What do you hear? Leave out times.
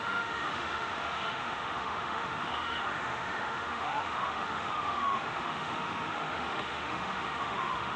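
Several emergency-vehicle sirens wailing, their pitches rising and falling and overlapping, over a steady background noise.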